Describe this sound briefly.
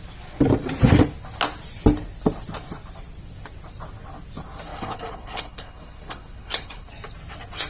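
Faux fur and a wire lampshade being handled by hand.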